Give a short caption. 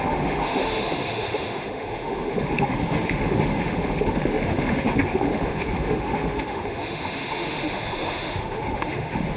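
Scuba diver breathing through a regulator underwater.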